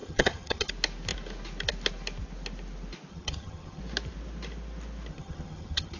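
Irregular small plastic clicks and ticks, a few a second, as a car side-mirror glass is worked and pried off its mount in the mirror housing.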